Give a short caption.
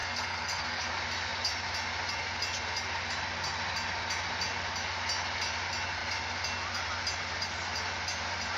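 Diesel locomotive of a stopped Metra commuter train idling with a steady low hum.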